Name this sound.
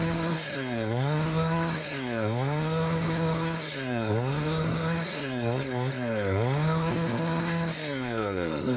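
brush cutter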